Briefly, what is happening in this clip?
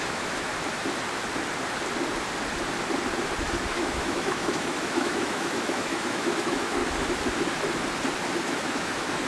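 Heavy rain pouring steadily on trees and ground, with water streaming off the edge of a porch roof.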